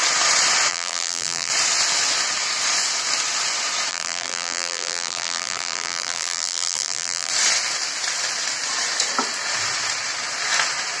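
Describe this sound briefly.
Vegetables sizzling in hot oil in a kadai as Malabar spinach leaves and brinjal are stirred in with a spatula. A steady frying hiss, with a few short louder bursts as the spatula turns the leaves.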